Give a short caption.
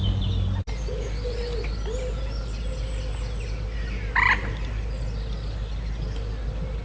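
Mixed birdsong: high repeated trills and chirps.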